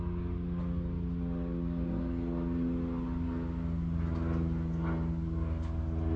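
A steady drone of several held tones over a deep low hum, the tones shifting in pitch a few times, with a few light clicks.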